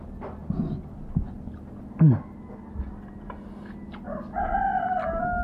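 Animal calls: a short, loud call that drops sharply in pitch about two seconds in, then a long drawn-out call near the end that sinks in pitch as it fades.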